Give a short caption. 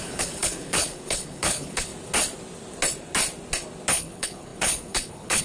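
Hammer blows on a motorcycle crankshaft, pressing its halves together over the crank pin by hand with no press.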